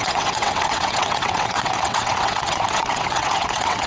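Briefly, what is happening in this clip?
Many horses' hooves clip-clopping on asphalt as a mounted column walks and trots past, the strikes overlapping into a dense, continuous clatter. Vehicle engines run steadily underneath.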